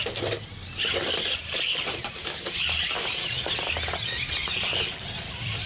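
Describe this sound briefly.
1/24-scale RC rock crawlers' small electric motors and geared drivetrains whining, the high-pitched whine starting, stopping and changing pitch with the throttle, with clicks and knocks of the trucks' wheels and chassis on rock.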